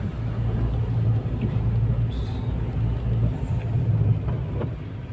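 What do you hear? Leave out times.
Steady low engine and road drone heard from inside a moving vehicle, swelling and easing a little.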